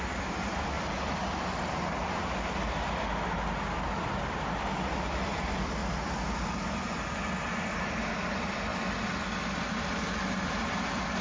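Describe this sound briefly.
Mercedes CLC 200's petrol four-cylinder engine idling steadily with the bonnet open.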